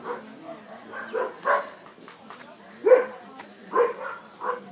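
A dog barking in a series of short, pitched barks, irregularly spaced, the loudest about three seconds in.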